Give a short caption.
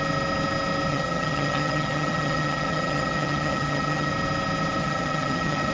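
A steady engine drone with several constant whining tones over a low rumble, running unchanged throughout.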